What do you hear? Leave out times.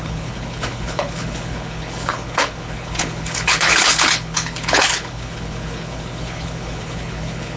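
Steady low electrical hum from the workshop, broken by a handful of sharp metallic clinks and knocks of things being handled.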